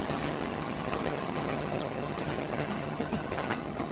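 Electric commuter train running away along the track, its wheels clicking over the rail joints, over a steady rumble of wind on the microphone.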